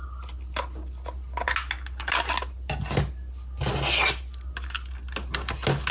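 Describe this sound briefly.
Hard plastic toy body being handled and turned over: irregular runs of clicks, taps and scrapes of plastic against plastic and fingers.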